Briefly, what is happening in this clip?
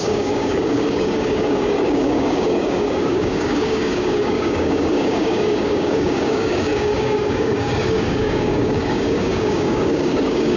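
Double-stack intermodal freight train's container well cars rolling past: a loud, steady rumble of steel wheels on rail.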